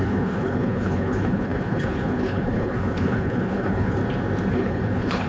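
Steady room hum made of several constant tones, with a few faint clicks and two sharper clicks near the end.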